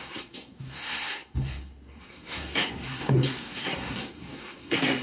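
Wooden rolling pin rolled back and forth over soft dough on a floured table: a run of rubbing strokes with a few sharper knocks.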